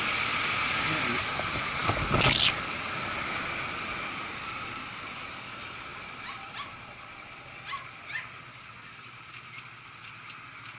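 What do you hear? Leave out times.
Motorcycle riding noise: wind rushing over a helmet-mounted microphone with the engine running, dying away as the bike slows and pulls over to a stop.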